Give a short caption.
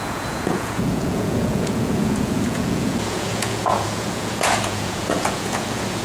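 Juggling props, clubs among them, being caught and handled: irregular sharp slaps and knocks, mostly one at a time with gaps between.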